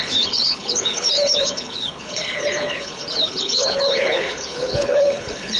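Small birds chirping and twittering in quick high notes, with a lower held note recurring about once a second.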